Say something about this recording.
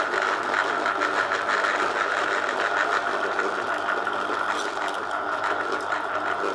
Squeezer Braun sound recorded with Sennheiser MKH 416 and Zoom F8 as recorder.